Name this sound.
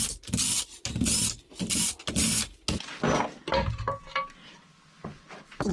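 power drill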